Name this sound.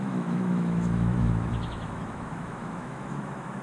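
traffic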